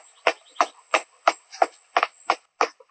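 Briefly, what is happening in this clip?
A long-handled hoe chopping into dry, sandy ground to dig a hole.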